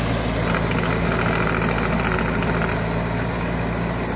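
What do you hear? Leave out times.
Tractor engine running steadily while working a flooded rice paddy.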